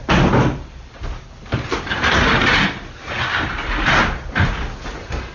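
Furniture and boxes being moved about a room: a sharp knock early on, a stretch of scraping and rustling about two seconds in, and another knock a little after four seconds.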